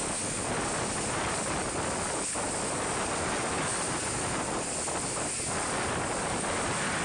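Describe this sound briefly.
A vehicle driving through deep flood water on a street: a loud, steady rush of tyres splashing and spraying water, mixed with wind noise on the microphone.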